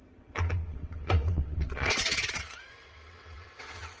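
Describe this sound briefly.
Cordless impact wrench hammering on a wheel lug nut in several loud rattling bursts.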